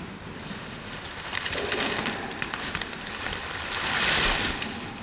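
Rustling and crackling in grass and undergrowth with scattered sharp clicks, as a sawn log round is handled and lifted from the forest floor. The noise is loudest a little past the middle.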